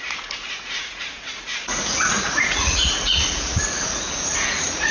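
Wild birds chirping and calling, many short high calls starting about one and a half seconds in, with a few low thumps around the middle.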